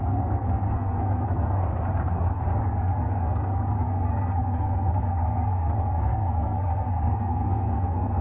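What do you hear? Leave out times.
Sprint car V8 engines running hard on a dirt track, the engine note rising and falling with the throttle.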